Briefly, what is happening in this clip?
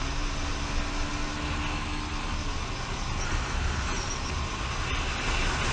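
A vehicle on the move: a steady, loud rumble and rush of road and wind noise.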